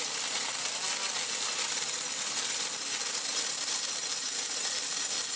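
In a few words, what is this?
medal dispenser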